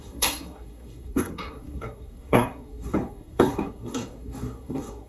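Irregular clicks and knocks, about one or two a second, of hands working the plastic hose fittings and supply valve behind a toilet during a bidet seat installation.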